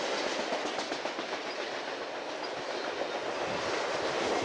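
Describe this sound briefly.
Intermodal freight train's double-stack container cars and trailer-carrying flatcars rolling past, steel wheels clicking over rail joints amid a steady rolling rattle that swells and eases as the cars go by.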